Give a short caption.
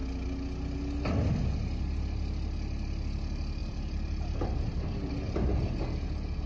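Mack LE garbage truck with a McNeilus Atlantic front loader and Curotto Can arm: the engine runs at a steady low idle.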